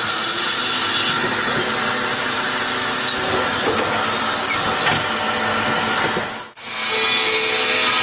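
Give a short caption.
CNC lathe turning metal under coolant spray: a steady whine from the spindle and drives over the hiss and scrape of the cutting tool.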